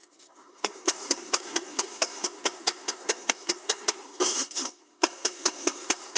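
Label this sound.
hammer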